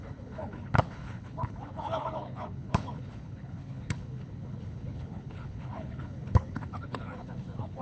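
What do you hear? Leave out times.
A volleyball being struck during an outdoor rally.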